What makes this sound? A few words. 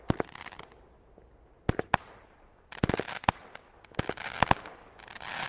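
fireworks cake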